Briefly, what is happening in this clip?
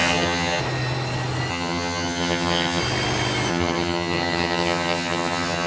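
Tracked armoured vehicle's engine running steadily.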